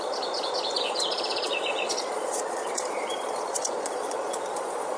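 Outdoor woodland ambience: a steady background hiss with small birds chirping, a run of quick high chirps and a short rapid trill in the first two seconds. Two sharp clicks come about 3 and 4 seconds in.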